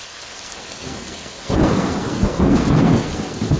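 Steady rain hissing, then a sudden loud roll of thunder about one and a half seconds in that rumbles for a couple of seconds.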